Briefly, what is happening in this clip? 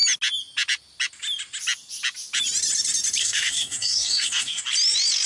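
Bird-lure recording of a noisy flock: sooty-headed bulbuls (kutilang) and small songbirds calling together in a dense chatter of rapid, high, arched chirps.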